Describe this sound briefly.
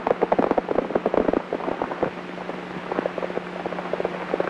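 Horses galloping.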